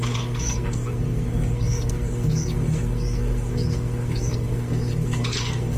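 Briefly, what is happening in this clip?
Budgerigar chicks giving their begging cheeps while the hen feeds them.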